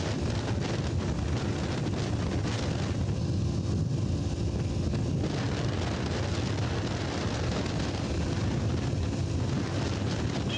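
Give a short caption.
Wind rushing over the microphone of a motorcycle riding at speed, with the small engine's steady drone underneath.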